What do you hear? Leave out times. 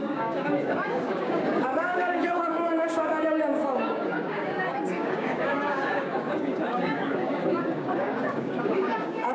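Several women's voices talking over one another, some through microphones, with the echo of a large hall.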